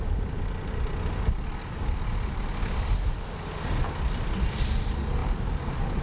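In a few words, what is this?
bulldozer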